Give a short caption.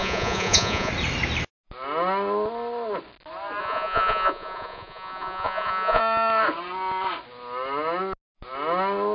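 Cattle mooing over and over in a herd.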